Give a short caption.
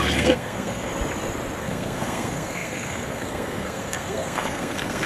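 An African wild dog wading through shallow river water.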